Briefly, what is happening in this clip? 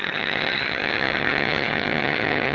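Jet airliner engines running.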